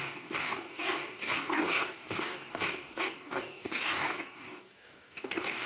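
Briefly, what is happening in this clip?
Brass shavings rustling and scraping in a plastic bucket as a magnetic pickup tool is stirred through them in repeated strokes, drawing out stray steel fragments.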